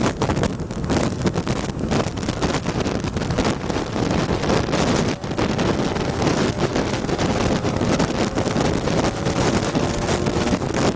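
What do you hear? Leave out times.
Wind buffeting hard on the microphone of a Lambretta scooter riding at road speed, with its two-stroke engine running underneath, its pitch slowly rising a couple of times.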